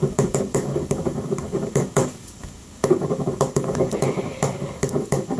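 Writing on paper: a run of scratchy strokes and small ticks, with a short pause a little before halfway through.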